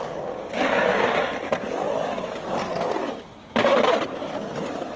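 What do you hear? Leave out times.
Skateboard wheels rolling and carving across a concrete bowl: a continuous gritty rumble that swells and fades as the board rides up and down the walls. It is broken by sharp clacks and knocks of the board several times.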